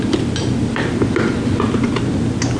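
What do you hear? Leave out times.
A run of small clicks and metallic taps as gloved fingers pick and fumble at the top of a metal can.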